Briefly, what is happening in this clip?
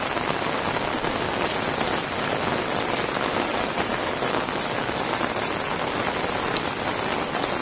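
Heavy rain falling steadily on a wet asphalt road and roadside vegetation: a dense, even hiss with scattered sharper drop hits.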